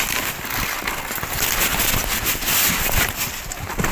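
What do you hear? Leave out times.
ICE Adventure recumbent trike riding over a rough dirt and leaf-litter trail: tyre rolling noise with frequent irregular rattles and knocks from the frame and chain as it jolts over bumps.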